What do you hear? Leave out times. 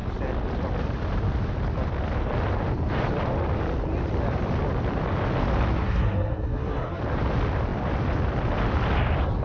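Steady wind noise rushing and rumbling over the microphone of a rider moving along on an electric unicycle. It is loudest in the low end and has no breaks.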